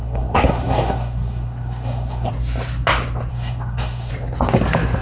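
Paper rustling and a few soft knocks from a paperback picture book being handled and its pages turned, over a steady low hum.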